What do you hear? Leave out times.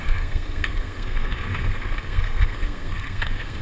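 Mountain bike ridden along a bumpy dirt forest trail: a steady rumble of tyres, rattle and wind on the microphone, with a few sharp knocks from bumps.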